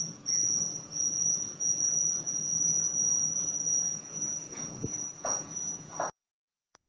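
A high, thin whistling tone, first in short pulses about twice a second, then held steady for several seconds before it cuts off suddenly. A soft low thump comes about four and a half seconds in.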